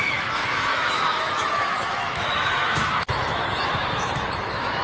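Reverberant din of a big hall full of volleyball courts: many indistinct voices and volleyballs being struck, with a few sharp knocks. The sound breaks off for an instant about three seconds in.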